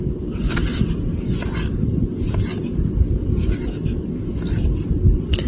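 Baseball cards sliding against one another as they are flipped one by one through a stack in the hands, a faint swish or scrape every second or so.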